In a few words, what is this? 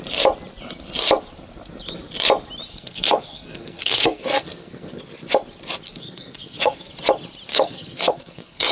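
knife chopping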